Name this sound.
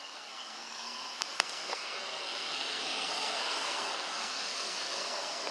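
vehicle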